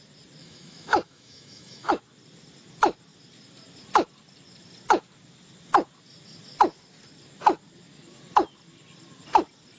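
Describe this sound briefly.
Watercock calling.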